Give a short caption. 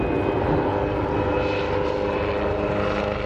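PZL SW-4 Puszczyk light helicopter in flight: the steady chop and hum of its rotors with the high whine of its turbine engine. The whine and the lower tones drift up and down in pitch as the helicopter moves past.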